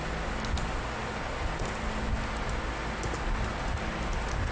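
A few scattered, irregular clicks of computer keys being typed, over a low steady hum.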